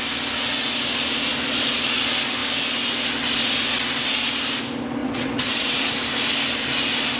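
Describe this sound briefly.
Gravity-feed spray gun hissing as it sprays primer, in three passes.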